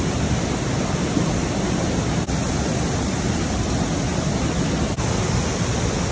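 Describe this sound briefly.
Waterfall and rocky mountain stream rushing steadily, as one even roar of falling water.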